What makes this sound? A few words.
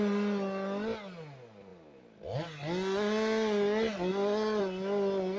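chainsaw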